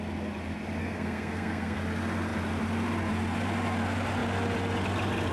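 Piper J-3 Cub's light-aircraft engine and propeller running steadily as the plane flies past and climbs, growing louder over the first few seconds.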